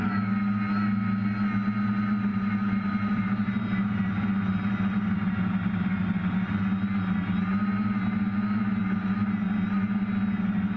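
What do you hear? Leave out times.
DJI F550 hexacopter's six electric motors and propellers buzzing steadily in flight, heard close from the camera on its frame. The pitch wavers a little up and down as the motor speeds change.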